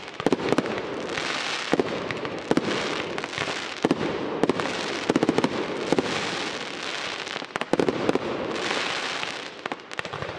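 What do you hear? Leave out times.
Aerial fireworks display bursting in quick succession, with hissing and sharp reports.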